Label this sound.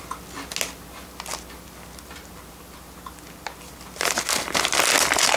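plastic wrapper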